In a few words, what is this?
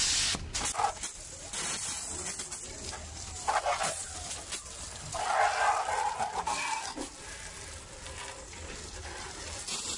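hose spray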